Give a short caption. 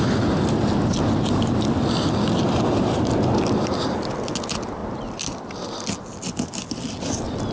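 A knife blade scraping and crunching through a black bream's flesh and along its backbone while filleting, with scattered sharp clicks as it catches on the bones. Behind it runs a low rushing noise that swells and eases off.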